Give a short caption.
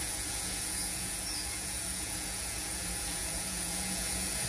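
7mm-scale (0 gauge) model steam tank locomotive running slowly along the track, with a steady hiss over a low hum.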